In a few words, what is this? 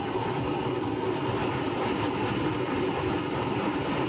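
machine noise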